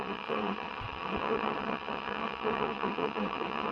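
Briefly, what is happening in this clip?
CRT 6900N CB radio receiving an FM signal on 27 MHz.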